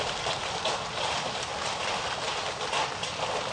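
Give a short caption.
Heavy rain mixed with small hailstones pelting an asphalt driveway and garden: a dense, steady rush of rain peppered with many fine ticks from hail strikes.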